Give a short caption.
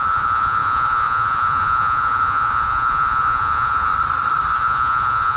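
Dense chorus of Brood X periodical cicadas: a steady, unbroken drone.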